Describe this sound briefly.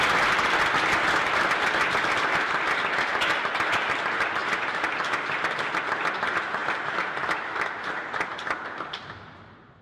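The last acoustic guitar chord rings out.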